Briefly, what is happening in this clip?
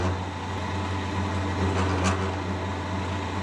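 Vertical milling machine running, an old Woodruff keyseat cutter slowly feeding into a cold-rolled steel shaft: a steady motor hum under the scrape of the cut.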